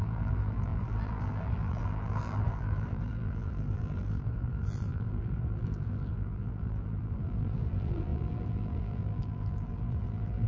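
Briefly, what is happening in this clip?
Cabin noise inside a Kintetsu 80000 series 'Hinotori' limited-express train running at speed.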